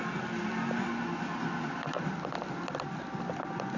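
A faint steady low hum, then a quick run of sharp clicks and taps over the last two seconds: handling noise from the recording phone being gripped and fumbled as recording ends.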